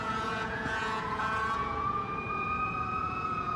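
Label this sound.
siren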